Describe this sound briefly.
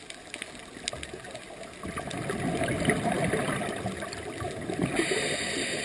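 A scuba diver breathing through a regulator underwater.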